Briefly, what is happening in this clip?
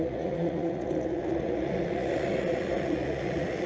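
Claas Jaguar 880 self-propelled forage harvester running at working revs while chopping grass, a steady engine drone with a humming whine from the chopper, mixed with the tractor running alongside.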